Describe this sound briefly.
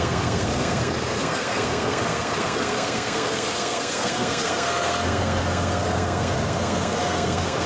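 Small off-road motorcycle engine running while riding over a gravel track, the engine note easing off and picking up again a few times.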